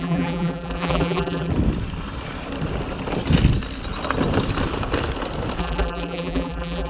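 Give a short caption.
Orbea Rallon full-suspension mountain bike riding over a rutted dirt track: tyre rumble and rattling from the bike, with irregular knocks as it hits bumps, and wind on the microphone.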